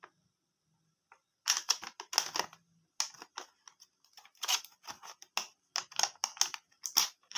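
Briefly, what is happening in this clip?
Small plastic toy cutlery clicking and clattering as it is handled and pulled from its packaging, with some crinkling of the clear plastic tray, in short bursts separated by pauses.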